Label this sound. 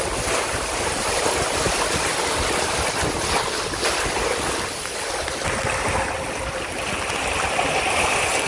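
boat wake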